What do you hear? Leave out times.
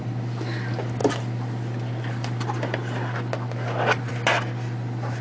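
A few knocks and clatters of a kitchen knife and plastic cutting board being handled on a counter.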